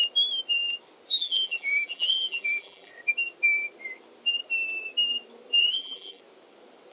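A tune whistled in short held notes stepping up and down in pitch, with a few faint clicks. It stops about six seconds in.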